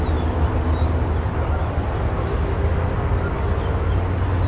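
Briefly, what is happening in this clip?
Open-air rural ambience: a steady low rumble of distant engines, with faint humming tones that come and go and a few thin, high chirps.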